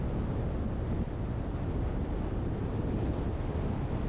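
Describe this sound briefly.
Steady road noise from a car driving along: tyre roar on the asphalt mixed with wind rushing over the camera microphone, even and unbroken.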